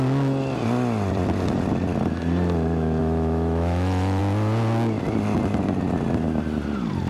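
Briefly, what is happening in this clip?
BMW K1600GT's inline six-cylinder engine revving up and down over and over as the bike is ridden hard off-road, with traction control off and the rear wheel spinning.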